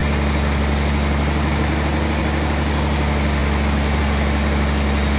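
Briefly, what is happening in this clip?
Band sawmill running steadily as it cuts lengthwise through a large trembesi (rain tree) log, a loud, even, low machine hum that does not change.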